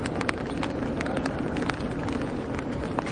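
Raindrops hitting an umbrella, many scattered sharp ticks, over a steady low rumble.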